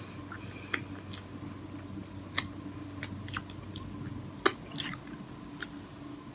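Close-up mouth sounds from eating: lips smacking and fingers being sucked clean, with a few sharp wet clicks, the loudest about one, two and a half and nearly five seconds in, over a faint steady hum.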